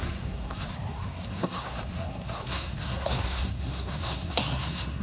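A ball of soft dough being pressed and rounded by hand in a stainless steel plate, with light scattered taps and rubbing, over a steady low-pitched hum.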